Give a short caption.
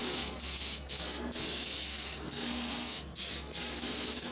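Wagner airless paint sprayer spraying paint onto a wall: a steady, loud hiss from the spray gun, broken by many brief dips, over a low steady hum.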